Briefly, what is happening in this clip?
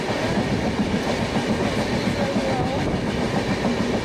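Train wheels clattering steadily on the rails, heard from aboard a moving train, as a long freight train of open steel wagons passes on the next track.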